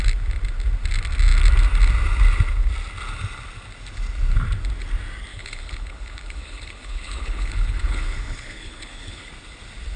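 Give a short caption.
Wind buffeting the microphone in gusty low rumbles, with the hiss and scrape of a snowboard sliding and carving over packed groomed snow.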